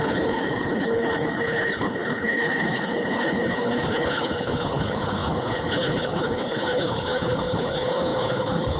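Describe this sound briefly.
FNV/Cobrasma series 4400 electric train accelerating out of a station: its traction motors growl with a whine that climbs slowly and steadily in pitch as speed builds, over the rumble and clatter of wheels on rail.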